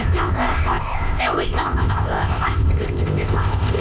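Passengers' voices chattering inside a moving bus over the steady low drone of its engine.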